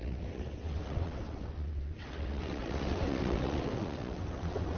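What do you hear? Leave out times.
Small sea waves breaking on a sandy beach and washing up the shore.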